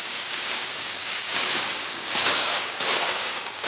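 Fabric rustling as clothes are handled and moved about, in several irregular swishes.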